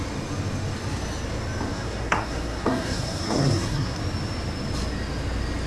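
Wooden spatula stirring a watery tomato gravy in a kadhai, scraping the pan, with a few sharp knocks of the spatula against the pan around the middle.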